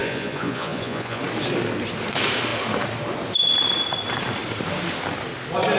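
Three sharp knocks about a second apart, echoing in a large sports hall, the last the loudest; two of them leave a short high ringing tone. A voice is heard at the very start.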